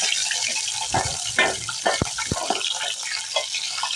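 Mutton pieces sizzling loudly in hot oil as they begin to sear, with crackles from the fat and the spoon knocking and scraping against the aluminium pot as they are stirred.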